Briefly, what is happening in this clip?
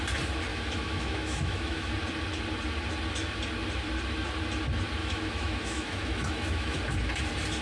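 Steady low rumbling hum of a kitchen, with a few scattered light clicks and knocks of pots and utensils being handled at a gas stove.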